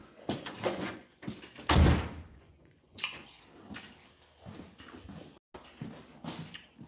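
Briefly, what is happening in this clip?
A door being slid and shut.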